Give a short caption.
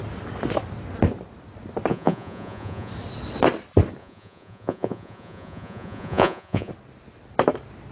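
Hockey shots.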